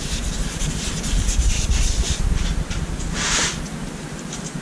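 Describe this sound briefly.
A cloth pad rubbed back and forth over the bare maple top of a guitar body, wiping on dye: a soft scrubbing hiss that swells and fades with the strokes.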